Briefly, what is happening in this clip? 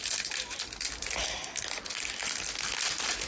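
Plastic trading-card pack wrapper crinkling and tearing as it is torn open by hand, in a run of irregular crackles.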